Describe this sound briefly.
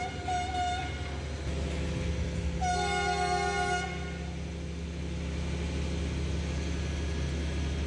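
Horn of a rail-mounted crane maintenance vehicle hauling rails, sounding two blasts.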